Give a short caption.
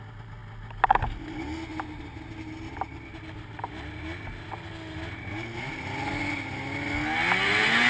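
Snowmobile engine heard from the sled itself.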